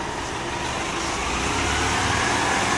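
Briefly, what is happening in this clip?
City transit bus driving past close by.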